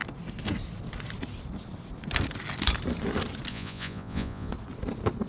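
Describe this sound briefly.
Eternabond sealing tape being worked onto a van's metal roof by hand: irregular crinkling and crackling of the tape and its peeled-off release backing.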